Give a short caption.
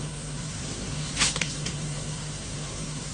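Cloth pad charged with shellac rubbed over a wooden stand in irregular short strokes, over a steady hum.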